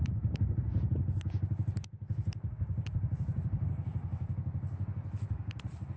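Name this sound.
motorcycle engine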